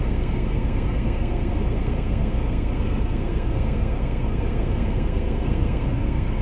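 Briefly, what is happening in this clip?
Steady low rumbling background noise with a hiss, unchanging and with no distinct events.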